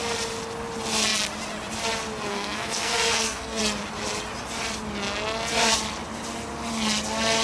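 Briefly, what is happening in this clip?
OMP Hobby M2 electric RC helicopter flying 3D stunts, its rotor and motor making a buzzing whine that bends up and down in pitch as it manoeuvres, with several louder swells.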